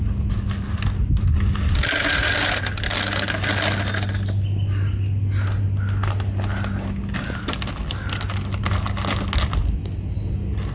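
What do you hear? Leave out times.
Plastic snack bag crinkling as snacks are poured and fall into a wooden dispenser's hopper, in bursts of rustling and small clicks.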